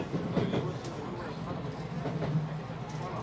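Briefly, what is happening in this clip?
Electric commuter train running, heard from inside the driver's cab.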